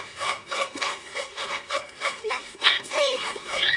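A man making a rapid run of short, high, squeaky vocal noises, about three a second, a few of them gliding up in pitch, like an animal panting or whimpering.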